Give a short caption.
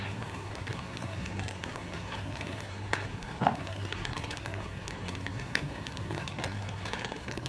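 Milk-soaked bread frying in butter in a nonstick grill pan, sizzling steadily with many small crackles.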